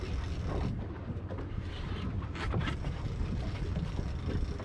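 Wind buffeting the microphone on a boat at sea, a steady low rumble, with a single sharp knock about two and a half seconds in.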